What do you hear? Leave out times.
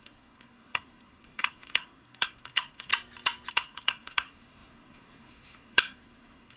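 Opened Maxtor DiamondMax 9 IDE hard drive with a steady hum.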